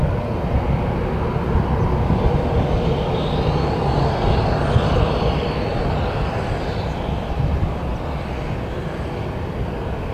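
Boeing 737-800's CFM56 turbofan engines: a jet whine over a steady rumble, swelling about three and a half seconds in and fading again a few seconds later as the airliner passes.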